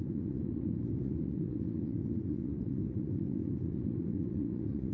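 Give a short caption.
Jet airliner cabin noise from a window seat: a steady, loud low rumble of engines and airflow as the plane climbs.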